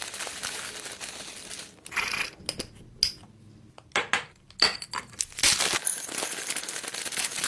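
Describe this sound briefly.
Glass storage jar with a bamboo lid and wire clasp being handled: a faint rustle.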